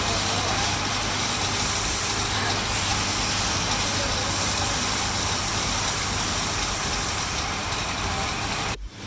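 Wood lathe running steadily, a constant low hum under a steady hiss, as a wooden chair spindle is turned; the sound cuts off abruptly near the end.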